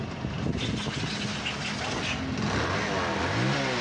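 Kawasaki Rouser 180's single-cylinder four-stroke engine running after a tune-up and carburetor cleaning, with a short rev about two and a half seconds in.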